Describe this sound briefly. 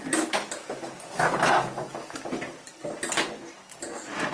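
Forks and serving spoons clinking and scraping against a baking dish and ceramic plates as salad is served out, a string of sharp irregular clinks.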